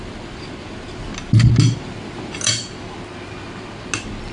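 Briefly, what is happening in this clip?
Stainless steel spoon and chopsticks clinking against a glass bowl of noodles in broth.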